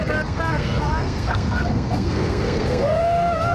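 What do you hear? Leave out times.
Wind buffeting a body-mounted camera's microphone during a tandem parachute descent under an open canopy: a loud, steady rush with voices coming through it.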